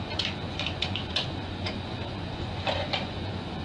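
Light, sharp clicks and taps from hands handling a packet and utensils at a stainless steel stand-mixer bowl while adding ingredients. A quick run of them comes in the first second and a half and a close pair near three seconds, over a steady low hum.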